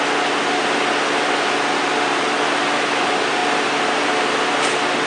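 2004 Nissan Quest's 3.5-litre V6 idling steadily with the hood open: an even hiss with a low steady hum. A faint click about four and a half seconds in.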